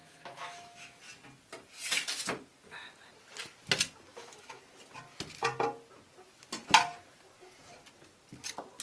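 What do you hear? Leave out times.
Cutlery and dishes clinking and knocking at irregular intervals.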